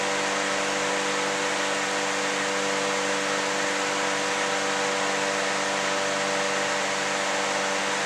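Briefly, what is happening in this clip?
Steady hiss with a constant hum of several fixed tones underneath, unchanging and without any distinct event.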